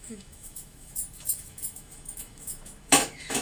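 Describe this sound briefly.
Sautéed vegetables sizzling in a hot non-stick kadhai.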